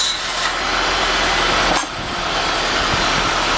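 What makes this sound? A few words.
car engine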